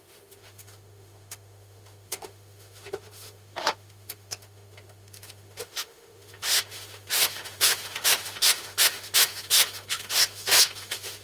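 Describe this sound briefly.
A freshly sharpened knife slicing through a sheet of paper in quick repeated strokes, each cut a short crisp rasp, testing the edge.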